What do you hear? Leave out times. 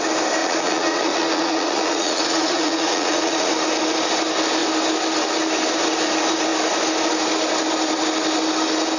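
Countertop blender running steadily, blending frozen mango and strawberries with almond milk into a smoothie.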